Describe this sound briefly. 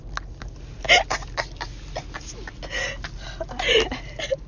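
Close-up mouth and eating sounds from a phone voice recording.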